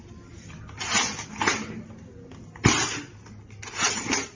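S100 foam-dart toy blaster being cocked and fired: a run of sharp plastic clacks and snaps, about five, roughly a second apart, some with a short hiss.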